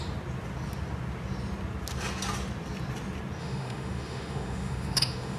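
Peach-faced lovebirds eating from a plastic food tub, giving two short high squeaks, one just after the start that falls in pitch and one near the end, with a softer sound in between, over a steady low hum.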